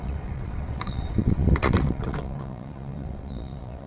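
Steady low wind rumble on the microphone, with a cluster of knocks and thumps about halfway through, the loudest moment, as gear is handled on the skiff. A click about a second in and a short high tone near the end also sound.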